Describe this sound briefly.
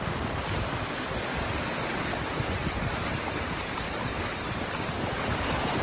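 Small Gulf of Mexico waves lapping and washing on the beach, with wind on the microphone.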